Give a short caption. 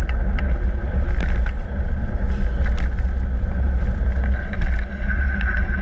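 Wind buffeting the microphone of a bicycle-mounted camera while riding, a loud steady low rumble, with constant clicking and rattling as the bike runs over the road surface.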